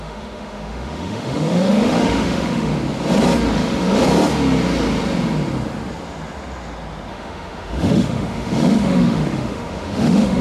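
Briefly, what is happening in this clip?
Mercedes-Benz SLK55 AMG's 5.5-litre V8 idling and revved in short throttle blips, often two or three in quick succession, each climbing and falling back to idle, heard from the driver's seat with the dual-mode AMG sport exhaust in Standard mode.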